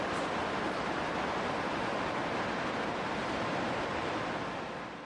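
Steady rushing background noise with no distinct events, fading out in the last half second.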